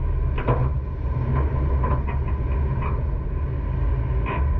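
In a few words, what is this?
rumble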